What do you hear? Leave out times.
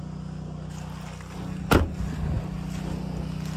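2007 Chevrolet Silverado 1500 pickup idling steadily.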